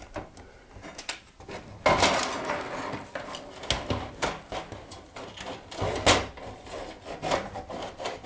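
A power supply being pushed into the bottom of a Cougar MX600 RGB PC case: rubbing and scraping against the case, then a string of short knocks as it catches, the loudest about six seconds in. It is jamming against the hard drive cage and won't slide into place.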